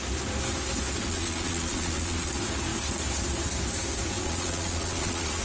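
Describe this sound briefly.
Decontamination shower spraying water onto a hazmat suit and the tent fabric, a steady rain-like hiss.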